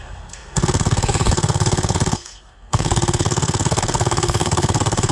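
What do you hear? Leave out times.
HPA airsoft light machine gun, a Polarstar-driven Stoner 96, firing long full-auto bursts.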